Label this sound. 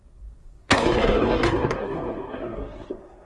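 rifle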